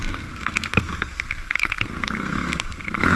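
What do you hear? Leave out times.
Dirt bike engine running under way, its pitch rising and falling with the throttle, with many short clicks and knocks scattered throughout.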